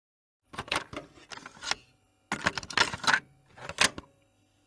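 Four bursts of rapid clicking and clattering, starting about half a second in.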